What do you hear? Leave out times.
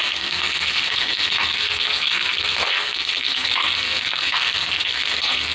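Garlic and shallots sizzling in hot oil in a wok, with a metal spoon scraping and tapping against the pan as they are stirred.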